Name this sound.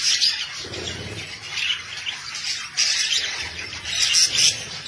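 budgerigar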